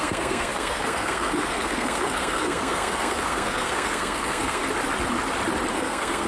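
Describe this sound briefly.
Steady rain falling onto a river's surface.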